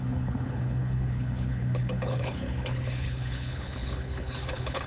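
A steady low machine hum, with a few light clicks and taps over it.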